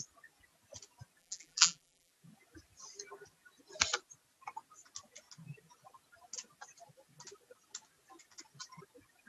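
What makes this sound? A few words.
key clicks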